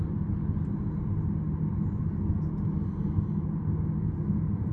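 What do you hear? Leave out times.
Steady engine hum and rumble inside the cabin of a Boeing 737 on the ground, with a faint high whine over it.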